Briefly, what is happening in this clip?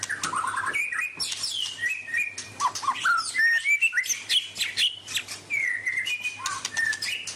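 White-rumped shama (murai batu) singing a long, unbroken run of varied whistled phrases with quick rising and falling notes, broken by a few rough chattering bursts.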